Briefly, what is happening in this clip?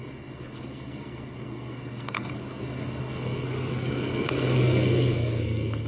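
A car passing on the road.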